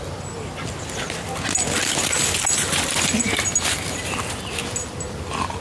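Dry leaves and twigs crunching and crackling underfoot as a dog moves through woodland leaf litter, a dense burst of crackling for about two seconds in the middle.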